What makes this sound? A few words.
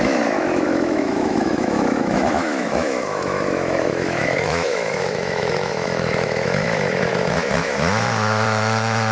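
chainsaw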